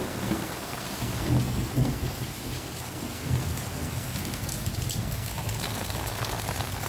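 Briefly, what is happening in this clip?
Heavy rain pouring down steadily.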